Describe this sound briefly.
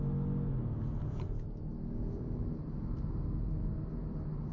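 2018 Kia Stinger GT's twin-turbo V6 pulling hard at speed on a race track.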